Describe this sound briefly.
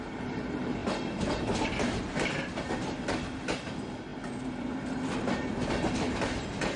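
Passenger coaches and car-carrier wagons of a train rolling slowly past, their wheels clicking irregularly over rail joints, over a steady hum of rolling noise.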